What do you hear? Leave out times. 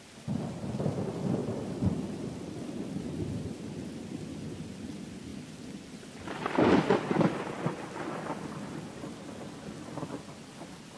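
Steady rain with two peals of thunder.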